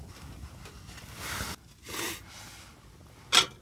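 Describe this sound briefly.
Wooden chopsticks working on a metal camping plate: a couple of soft scraping rustles.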